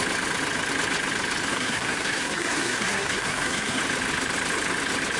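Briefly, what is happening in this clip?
Tractor engine running steadily, driving a Daramdale 870 compact round baler through its PTO, with a steady high whine above the engine note.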